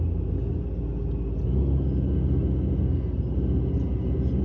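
Low, steady rumble of a car's engine and running gear heard from inside the cabin while driving slowly.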